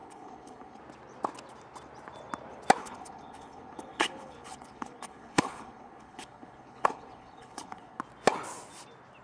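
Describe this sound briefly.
Tennis rally on a hard court.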